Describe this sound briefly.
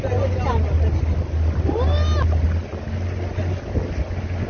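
A small motorboat's engine running with a steady low drone, with wind and water noise rushing past.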